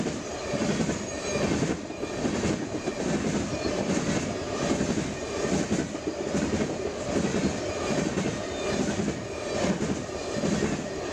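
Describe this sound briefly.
A train of crude-oil tank cars rolling past close by: a steady rumble of steel wheels on rail, with the wheel sets clicking over rail joints in an even, repeating rhythm.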